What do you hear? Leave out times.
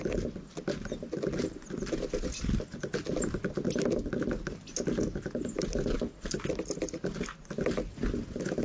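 Great tits and blue tits pecking at fat balls on a ceramic plate: rapid, irregular tapping and clicking, with a few louder low thumps.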